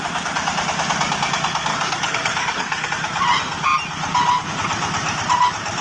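Diesel engine, rated 26 hp, of a mobile sawmill running steadily at idle with a rapid, even chugging. A few short high chirps sound over it about halfway through.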